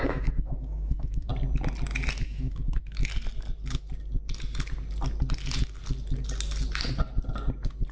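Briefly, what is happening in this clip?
Eggshells crackling and clicking as boiled eggs are peeled by hand, mixed with biting and chewing of egg. The crackles come in quick, irregular runs throughout, over a steady low hum.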